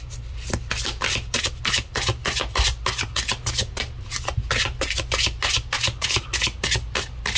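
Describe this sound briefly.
Lo Scarabeo Ceccoli Tarot deck being shuffled by hand.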